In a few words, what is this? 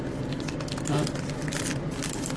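card pack wrapper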